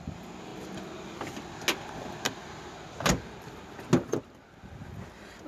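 Handling noise as a bag is set down at a car: a handful of sharp knocks and clicks, the loudest about three seconds in, over a steady faint background hum.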